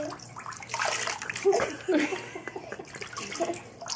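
Water poured from a small plastic cup splashing into a shallow paddling pool, with water sloshing around.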